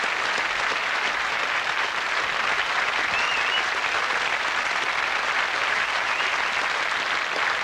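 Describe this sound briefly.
Studio audience applauding steadily and loudly.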